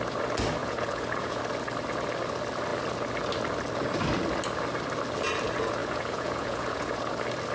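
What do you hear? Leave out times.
A large pot of arroz caldo, chicken and sticky-rice soup, boiling with a steady bubbling and scattered small pops.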